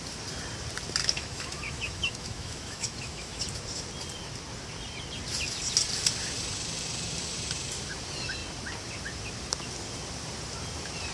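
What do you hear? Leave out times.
Chickens giving short, soft, high chirping calls while they drink and peck at a metal bowl of ice water.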